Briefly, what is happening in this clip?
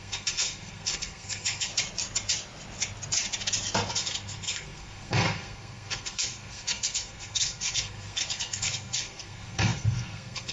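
Kitchen knife blade scraping and shaving the skin off a raw sweet potato held in the hand: quick, irregular scraping strokes in clusters, over a faint low hum.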